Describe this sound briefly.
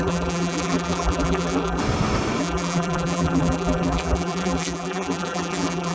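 Steady low mechanical hum, with a few light metallic clicks as the rear drum brake shoes and their springs on a 2007 Honda Civic are worked loose by hand.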